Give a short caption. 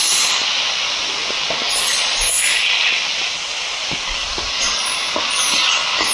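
Meat sizzling in a frying pan over a campfire, stirred with a spatula, with scattered sharp clicks and a few louder stretches of stirring.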